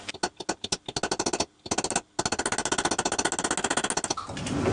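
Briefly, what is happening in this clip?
A few light metal clicks.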